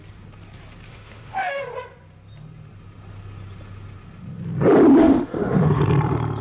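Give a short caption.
Asian elephant trumpeting.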